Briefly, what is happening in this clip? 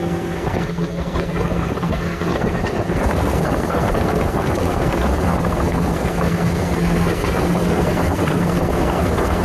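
Yamaha 50 hp four-stroke outboard motor running steadily at speed, a constant hum, with water rushing past the hull.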